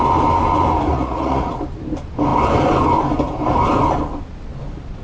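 Industrial sewing machine stitching piping onto a vinyl cushion top plate, its motor running with a steady pitch in stretches. It runs for about two seconds and stops, then starts again with a brief pause, and stops a little past four seconds in.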